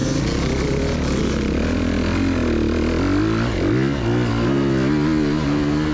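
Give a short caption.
Honda CRF300RX single-cylinder dirt bike engine running under way.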